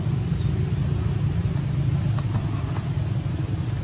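Steady low rumble with an even hiss above it, unchanging in level throughout.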